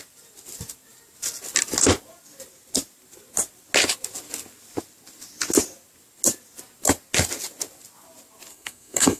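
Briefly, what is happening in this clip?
Foam-bead slime squished by hand in a plastic tub: stretches of fine crunchy crackling as the beads are pressed.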